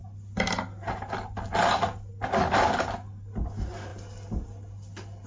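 Clattering and light knocks from handling small plastic wall plugs, one red plug being pushed into a hole drilled through wall tile, followed by a few small clicks.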